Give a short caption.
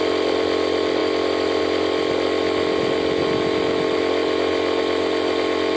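Sevylor 12V 15 PSI high-pressure electric air pump running with a steady motor drone, inflating an inflatable kayak's drop-stitch floor toward 7 psi.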